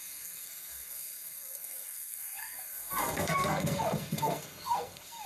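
Excited dog whining in short, high, falling cries, repeated about twice a second from about two and a half seconds in, over the rustle and scrape of a cardboard appliance box being lifted off.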